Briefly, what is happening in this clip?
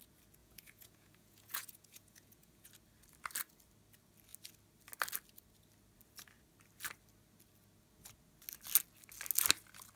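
Slime popping and crackling as soft blocks are pushed out of a plastic ice cube tray and pressed into a glass dish of glitter and slime.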